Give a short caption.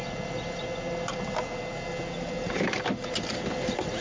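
Steady outdoor background with a constant hum and scattered clicks and knocks.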